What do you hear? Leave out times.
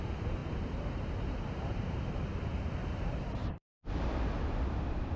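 Steady, loud rushing of a large waterfall in monsoon flood.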